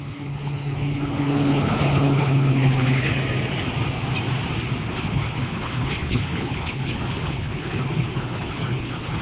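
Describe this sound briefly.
Locomotive-hauled train passing at speed.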